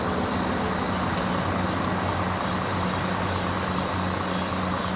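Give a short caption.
A 2 hp high-pressure car-wash pump running steadily under test, with the hiss of its water jet spraying from the lance.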